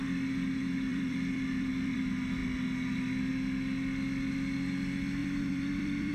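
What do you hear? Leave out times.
Triumph Daytona 675's three-cylinder engine, heard from on board, running hard at a high, mostly steady pitch.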